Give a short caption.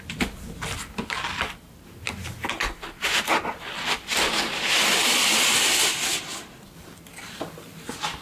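Baking parchment rustling and crinkling as chocolate cake rounds are moved from a sheet pan onto a wire cooling rack, with light clicks and taps of the pan and rack.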